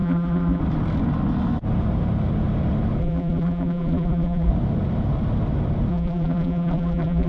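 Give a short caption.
Motorcycle riding on the road: a steady engine drone under a constant rush of noise.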